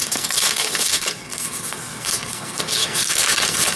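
Crinkly wrapper of a baseball-card panel being torn open and pulled apart by hand, an uneven run of crackling and crinkling that eases off briefly around the middle.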